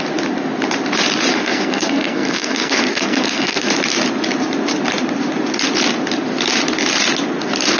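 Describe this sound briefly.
Clear plastic bag crinkling and rustling as it is handled, in irregular crackles.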